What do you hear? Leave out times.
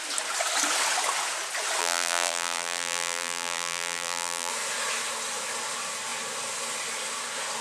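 Swimming-pool water.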